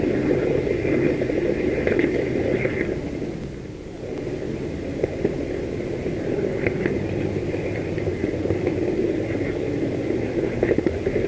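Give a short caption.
H0 model train running along the track, heard from on board: a steady rumbling running noise with scattered small clicks.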